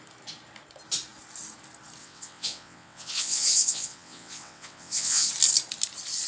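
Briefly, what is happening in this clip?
Hand kneading raw chicken pieces with a wet green ginger-garlic-coriander paste and spice powders in a steel pot.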